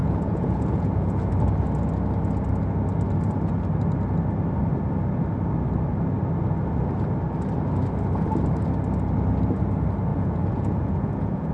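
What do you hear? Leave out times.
Interior sound of a 2002 MCI D4000 coach underway, its Detroit Diesel Series 60 engine running.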